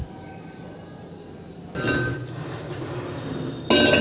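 A chrome basin waste fitting clinking against a ceramic wash basin as it is set into the drain hole. A lighter knock comes about two seconds in, then a loud ringing clink near the end.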